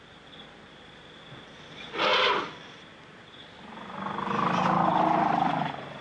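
African elephant calling twice: a short, loud trumpet blast about two seconds in, then a longer, deeper call from about four to six seconds.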